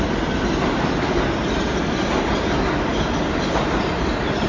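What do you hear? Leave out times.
An R160 New York City subway train pulling out and accelerating.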